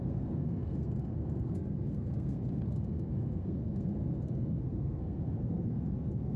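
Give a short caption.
Steady cabin noise of a Boeing 737 MAX 8 climbing after takeoff, heard from a window seat. Its CFM LEAP-1B engines and the airflow over the fuselage make an even, deep rumble that holds level throughout.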